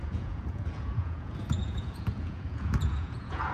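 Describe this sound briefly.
Basketballs bouncing on a hardwood gym floor in repeated knocks that ring in the big hall, with short high squeaks from sneakers now and then.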